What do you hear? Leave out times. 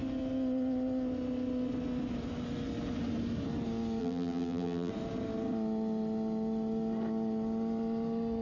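Sport motorcycle engine at speed on a track lap.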